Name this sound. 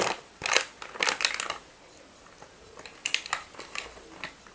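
foil container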